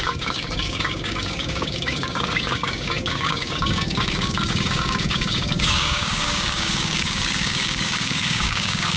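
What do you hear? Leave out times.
Water being poured into a pot, with scattered clicks.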